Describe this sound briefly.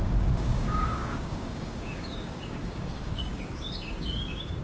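Birds chirping now and then over a steady outdoor background noise.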